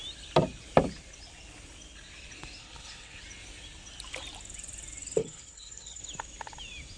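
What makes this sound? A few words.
boat paddle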